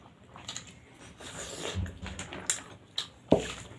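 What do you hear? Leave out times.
Close-up eating sounds: chewing and mouth smacks on soft paneer momo dumplings, with scattered small clicks.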